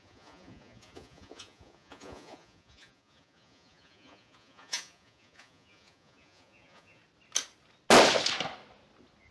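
Rifle shots on a firing line. Two sharp cracks come about four and a half and seven and a half seconds in, then a much louder, closer shot half a second later with a short echoing tail.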